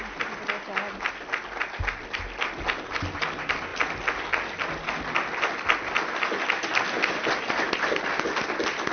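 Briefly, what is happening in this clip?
A large audience applauding.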